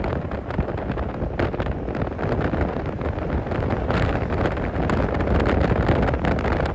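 Wind buffeting the microphone: a steady, uneven rushing noise heaviest in the lows.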